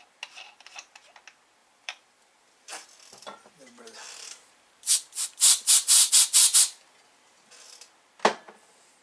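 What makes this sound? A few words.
spray can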